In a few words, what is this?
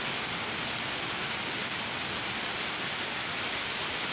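rain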